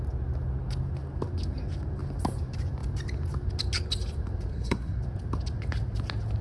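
Tennis rally on a hard court: rackets striking the ball and the ball bouncing, a sharp pop every second or so at irregular spacing, with short high squeaks in between.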